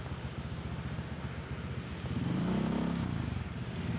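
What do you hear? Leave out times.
Motorcycle engine running while riding, with wind noise on the microphone.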